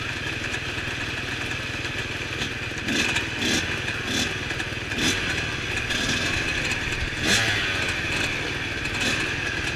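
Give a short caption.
Several dirt bike engines running near idle, with the engine note rising and falling briefly a few times and occasional sharp clicks.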